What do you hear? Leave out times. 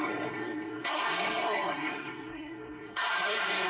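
Church bells in a campanile rung 'di stanga', swinging in full circle.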